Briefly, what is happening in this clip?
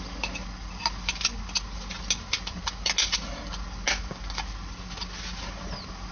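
Hard plastic toy-kit parts being handled and fitted together by hand: scattered sharp clicks and taps of plastic on plastic.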